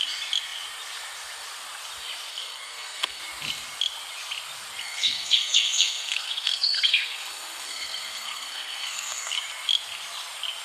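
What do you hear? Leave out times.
Wild birds calling and singing in a field recording of forest ambience, over a steady background hiss. Several different whistles, chirps and short trills overlap.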